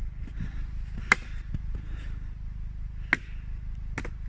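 Hammer blows: three sharp strikes, spaced one to two seconds apart, over a steady low rumble.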